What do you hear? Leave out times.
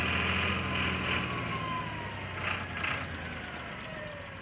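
Six-cylinder diesel engine of an old wheel loader running just after start-up.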